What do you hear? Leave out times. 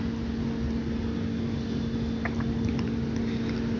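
Steady machine hum over a low rumble.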